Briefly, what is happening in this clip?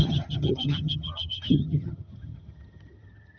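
Domestic pigeons cooing.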